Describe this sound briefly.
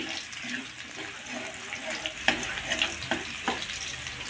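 Sliced shallots sizzling in hot oil in a wok, with a metal spatula scraping and clinking against the pan as they are stirred.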